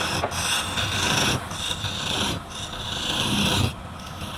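Hand-held turning tool cutting into a spinning wooden blank on a lathe: a harsh scraping hiss that breaks off briefly every second or so, then comes back.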